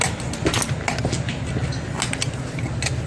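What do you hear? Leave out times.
Small metallic clicks and scrapes of a thin pick tool working at the snap ring on a car air-conditioning compressor's clutch hub.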